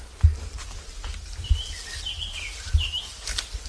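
Footsteps on a leaf-strewn forest path, with a low thud about every second and a quarter and a light rustle between. A bird chirps a few times around the middle.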